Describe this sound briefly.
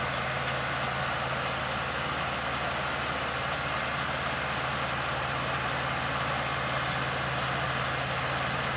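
Case IH tractor engine running steadily as it pulls a Top Air trailed onion harvester lifting and elevating red onions, mixed with the harvester's machinery noise and a truck's engine alongside. A constant high whine runs through the sound.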